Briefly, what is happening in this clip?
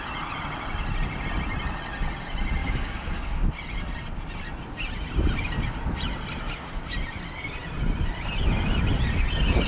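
Wind buffeting the microphone over a conventional fishing reel being worked against a hooked fish.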